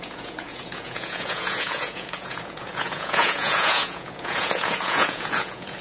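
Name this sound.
wrapping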